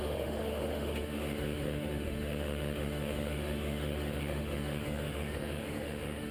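Top 80 single-cylinder two-stroke paramotor engine running steadily at cruise power in flight, a constant drone.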